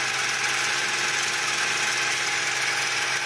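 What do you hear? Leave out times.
The V6 engine of a 2004 Toyota Tacoma running steadily, heard up close at the serpentine belt and pulleys, with a strange noise that the owner is tracing in the belt drive.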